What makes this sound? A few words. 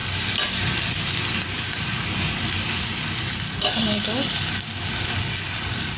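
frying food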